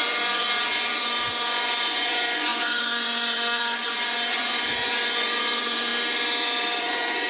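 Rockford open-sided hydraulic planer running, a steady whine made of many even tones, as its single-point tool cuts across a cast-iron straight-edge casting. Two low thumps come about one and four and a half seconds in.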